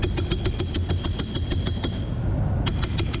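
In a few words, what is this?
clicking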